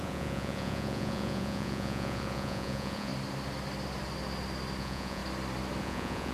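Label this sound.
train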